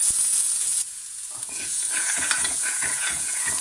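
Chopped onion tipped into hot oil in a steel pan, setting off a loud burst of sizzling for about a second. Then a steel spoon scrapes and stirs the onion and garlic in the pan as they keep sizzling.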